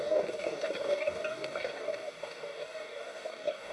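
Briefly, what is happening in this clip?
Scuba diver breathing through a regulator underwater.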